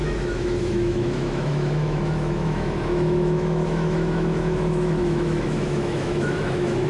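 Engine of a Polaris RZR High Lifter side-by-side running steadily under way, heard from inside the cab as it drives through shallow muddy water.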